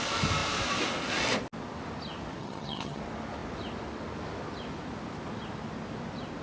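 Cordless drill running as it bores a hole through the plastic tank of a garden pump sprayer, stopping abruptly a little under one and a half seconds in. Then a bird chirps over faint background noise: a short falling chirp repeated a little more often than once a second.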